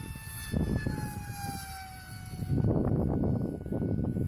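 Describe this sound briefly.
Electric motor of a radio-controlled Hadron jet on a 4S battery.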